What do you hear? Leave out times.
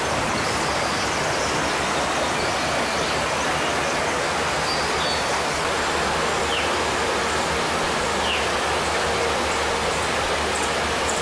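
Shallow river running over a gravel riffle: a steady rush of flowing water, with faint high bird chirps recurring through it.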